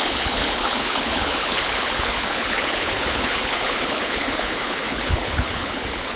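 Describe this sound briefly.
Water running steadily with an even rushing noise.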